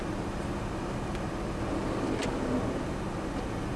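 A metal storage drawer on ball-bearing slides is pushed shut and latches with one sharp click about two and a half seconds in, over a steady low hum.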